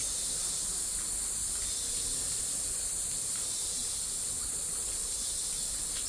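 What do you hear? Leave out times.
Chorus of tropical forest insects.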